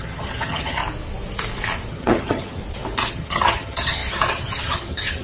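Steel spoon stirring and scraping in a small steel bowl, mixing spice powders into a paste; irregular light clinks and scrapes begin about a second in.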